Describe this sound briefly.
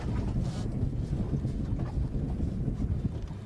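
Wind buffeting the microphone on a boat: a loud low rumble that swells and eases a little, with no voices.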